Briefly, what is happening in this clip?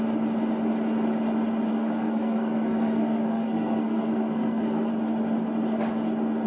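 Steady electrical hum of a stopped electric train's onboard equipment, heard inside the carriage: one strong low tone over a faint hiss, with a few faint ticks.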